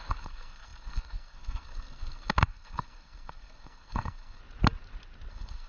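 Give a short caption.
Mountain bike riding fast down a rough dirt trail: tyres rumbling over the ground.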